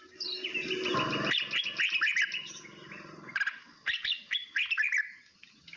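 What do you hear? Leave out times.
Several caged songbirds singing and chirping in quick, overlapping phrases, with many short sharp notes.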